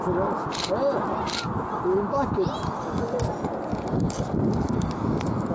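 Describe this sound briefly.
Indistinct voices of people talking close by.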